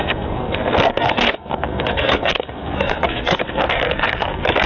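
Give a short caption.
Handling noise from a handheld camera's built-in microphone: rapid irregular clicks, knocks and rubbing as the camera is gripped and moved about.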